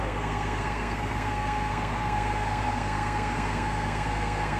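Engine of a sewer-cleaning truck running steadily under load, a low drone with a steady high whine over it.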